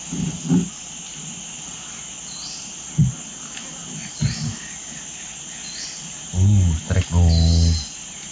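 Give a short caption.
Steady high-pitched insect drone from the riverside forest.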